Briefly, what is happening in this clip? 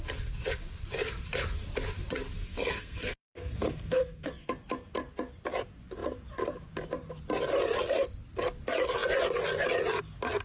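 Metal spatula scraping and knocking against the bottom of an aluminium pot in quick, repeated strokes, stirring sugar over the fire as it melts into caramel.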